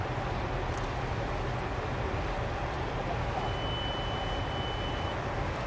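Steady low rumble of a distant passenger train rolling across a steel trestle, with a brief thin high tone about three and a half seconds in.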